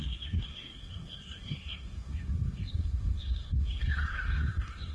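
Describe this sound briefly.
Several wild birds calling.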